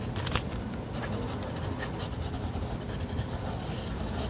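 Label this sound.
pencil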